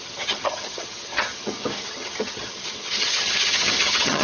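A few light clicks and taps of a small metal engine nameplate being handled on a metal bench, then, about three seconds in, a steady scratchy rubbing as the plate is buffed on a Scotch-Brite abrasive pad.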